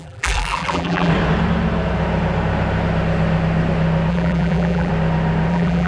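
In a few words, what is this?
tractor engine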